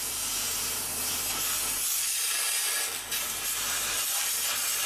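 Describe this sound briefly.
Car exhaust pipe being cut through underneath the car, a harsh steady hiss of metal cutting with sparks, broken by a few short pauses.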